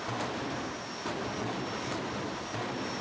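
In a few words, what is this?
jet engine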